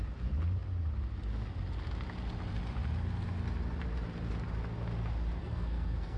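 Car engines and exhausts running low as several cars drive slowly past one after another, with a Honda S2000 rolling by close near the end.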